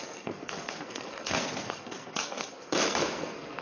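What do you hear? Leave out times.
Fireworks and firecrackers going off all around: a dense run of bangs and crackles.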